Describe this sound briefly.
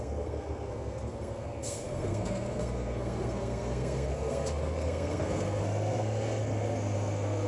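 Cummins ISL diesel engine and Allison B400 automatic transmission of a New Flyer D40LF bus, heard from inside the cabin while under way.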